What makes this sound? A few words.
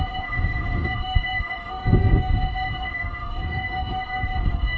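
level crossing bell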